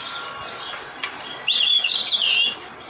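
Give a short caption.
Small birds chirping and trilling in repeated bursts of high, quick notes, with short pauses between bursts.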